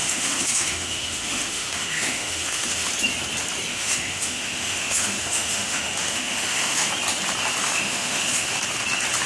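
A dense chorus of many young poultry chicks peeping together in a brooder, a steady unbroken mass of high chirps.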